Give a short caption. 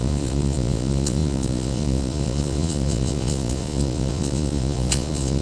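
A steady low rumble of background noise, with a few faint light clicks.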